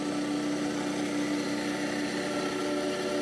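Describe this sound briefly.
Small rice combine harvester's engine running steadily as it cuts through standing rice, a constant drone with several held tones.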